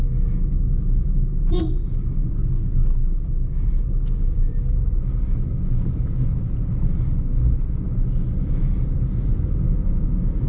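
Steady low rumble of a Toyota Vitz with a 1.0 L three-cylinder engine being driven, engine and road noise together. A car horn toots once, briefly, about one and a half seconds in.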